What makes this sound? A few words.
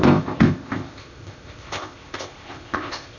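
computer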